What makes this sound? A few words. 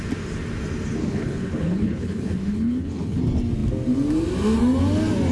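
car engine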